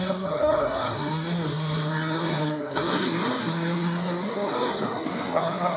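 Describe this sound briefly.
A modified SUV's engine running hard at high revs down the dirt course.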